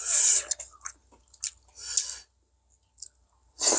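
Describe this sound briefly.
Chopsticks and spoons clicking against ceramic plates and earthenware soup bowls, with short eating noises in between.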